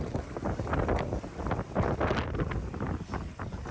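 Wind buffeting the microphone: an irregular, gusty rumble, heaviest in the low end, with uneven surges throughout.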